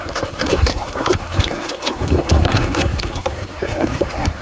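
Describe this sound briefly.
Irregular clicks, rustles and knocks from a freshly caught tilapia being handled in a mesh net on rocks, over gusty wind on the microphone.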